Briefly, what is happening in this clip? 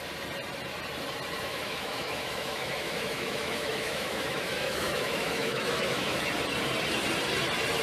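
SR Merchant Navy class 35006, a three-cylinder 4-6-2 steam locomotive, moving slowly past at close range with a steady hiss of steam and rail noise.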